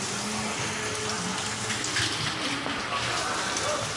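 Steady rush of a stream flowing over rocks.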